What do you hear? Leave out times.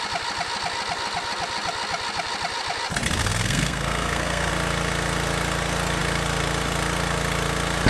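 Briggs & Stratton 24 hp V-twin engine of a Cub Cadet LT1024 lawn tractor being started with its electric starter.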